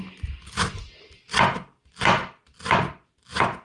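A broad stainless kitchen knife chopping a red onion on a wooden cutting board: five even chops, about one and a half a second, each a sharp knock of the blade through the onion onto the board.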